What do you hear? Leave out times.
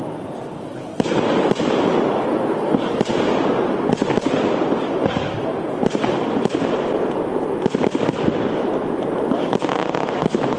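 Fireworks display.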